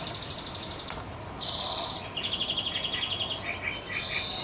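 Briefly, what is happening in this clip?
Songbirds singing in a string of high, fast trills, one phrase of rapidly repeated notes after another, at a few different pitches.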